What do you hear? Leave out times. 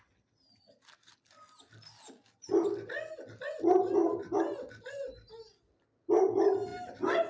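Dog barking in quick runs of repeated barks.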